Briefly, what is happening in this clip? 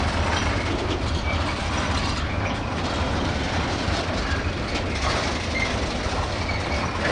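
Covered sliding-wall freight wagons rolling past close by.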